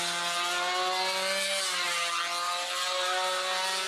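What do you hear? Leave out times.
Engine and propeller of a control-line aerobatic model aircraft running at full speed in flight.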